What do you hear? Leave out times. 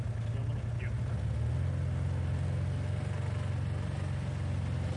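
Can-Am Maverick side-by-side engine running steadily at low speed, heard close from the vehicle.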